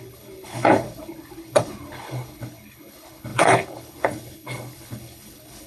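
A kitchen knife and hands working soft dough in a white bowl: a few scattered knocks and clinks, the loudest a little past halfway through.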